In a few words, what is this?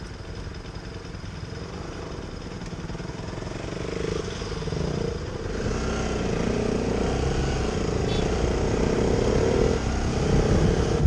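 motorcycle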